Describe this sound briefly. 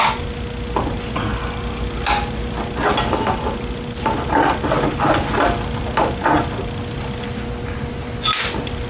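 Irregular metallic clinks and knocks as a small motorcycle's front wheel hub and drum-brake panel are worked onto the fork.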